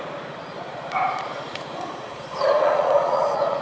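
A dog barking: a short bark about a second in, then a longer, louder run of barks near the end, over a steady low hum.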